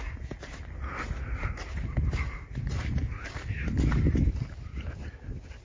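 Footsteps of a person walking along a wet, partly snow-covered asphalt path, under a low rumble that swells about two seconds in and again, loudest, about four seconds in.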